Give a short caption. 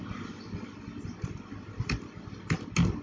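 Computer keyboard keystrokes: a few scattered single key clicks.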